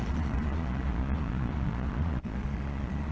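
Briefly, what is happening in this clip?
Steady road and traffic noise with a low rumble, heard from a moving car.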